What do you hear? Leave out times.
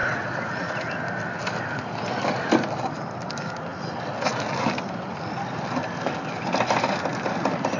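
A 1/8-scale RC rock crawler driving slowly over loose gravel: its small electric motor and gears whir while stones click and crunch under the tyres.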